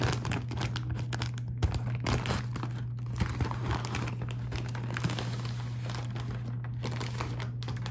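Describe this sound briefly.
Plastic candy-kit packaging crinkling in a few short bursts as the bag is handled.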